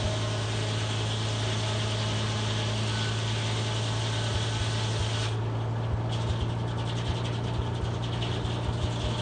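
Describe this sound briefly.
Farmall M tractor engine running steadily, belted to a Foley Belsaw circular sawmill with the blade spinning.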